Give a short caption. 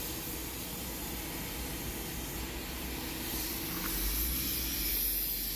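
Shipyard background noise: a steady hiss over a low rumble with a faint machine hum.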